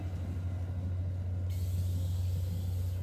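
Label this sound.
passenger train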